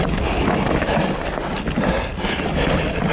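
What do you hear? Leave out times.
Mountain bike riding over rough, rocky ground: tyres rolling on rock and the bike rattling, with frequent sharp knocks and clatters from hits on rocks.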